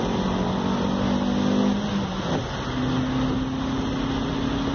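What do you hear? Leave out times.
Volkswagen Saveiro pickup's engine and road noise heard from inside the cab while driving. The engine note rises as it pulls and drops back at each gear change, several times over.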